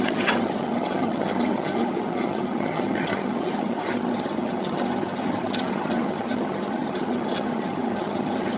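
Small, irregular metallic clicks and rubbing as a ground wire's ring terminal is fastened under a bolt in a car's engine bay, turned by hand and then with a tool. A steady low hum runs underneath.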